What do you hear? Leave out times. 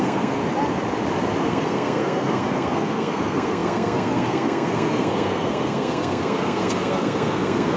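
Swift, turbulent river water rushing steadily, with a few brief sharp clicks.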